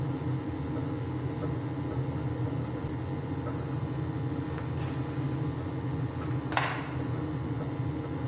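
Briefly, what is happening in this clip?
Gas-fired Weil-McLain hot water boiler running on its burner, a steady even rumble and hum.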